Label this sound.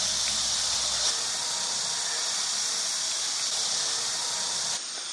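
insects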